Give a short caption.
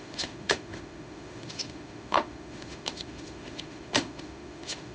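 Optic football trading cards being handled: an irregular string of short, sharp clicks and taps as the cards are flipped and set down.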